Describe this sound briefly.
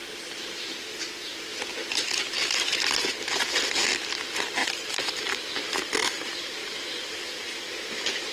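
Folded paper checklist leaflet being unfolded and handled.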